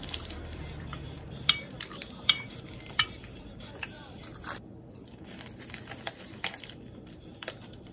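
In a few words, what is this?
cutlery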